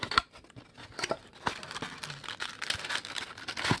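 Hands handling a cardboard trading-card box and its contents: a run of sharp clicks and taps with cardboard rustling and crinkling, busier from about the middle on.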